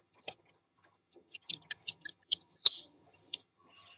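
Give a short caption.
Light scattered clicks and taps.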